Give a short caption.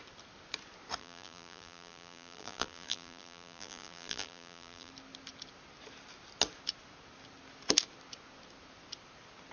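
Craft knife blade cutting into a thin sheet of wood: a string of sharp, irregular clicks and a few short scratchy scrapes as the tip scores and nicks out small sections along the edge.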